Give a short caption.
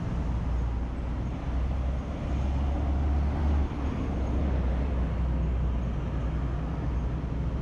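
Road traffic on a city street.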